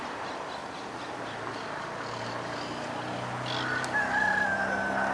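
A rooster crowing once, in a single long call of about a second and a half near the end, over steady outdoor background noise.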